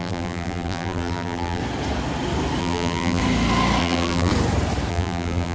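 A motor vehicle passing close by on a street: its engine grows louder, is loudest about three and a half seconds in, then drops away abruptly. A steady street background underlies it.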